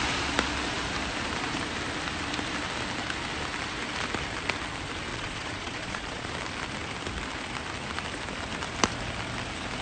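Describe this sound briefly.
Steady rain falling, a continuous even hiss with occasional sharp ticks.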